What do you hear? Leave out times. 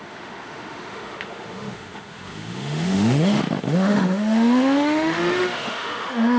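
Two cars accelerating hard in turn.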